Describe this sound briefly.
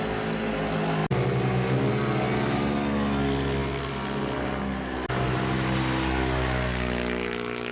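Scooters and motorcycles riding through a hairpin bend one after another, their engines revving up and down in pitch as they slow for the corner and accelerate out.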